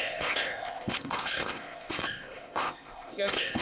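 A string of gunshots at irregular intervals, several a second at first and then spacing out, with steel targets ringing with a sustained clang after hits.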